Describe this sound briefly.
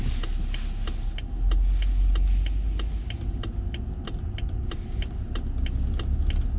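Road and engine noise inside a moving car: a steady low rumble.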